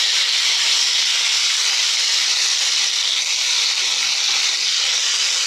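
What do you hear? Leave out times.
Thin, coated chicken steaks sizzling steadily in hot olive oil in a frying pan.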